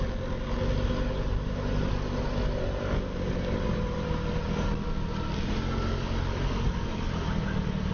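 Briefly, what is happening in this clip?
Motor scooter engine running at a steady cruise while riding, heard with loud wind and road noise on the camera microphone.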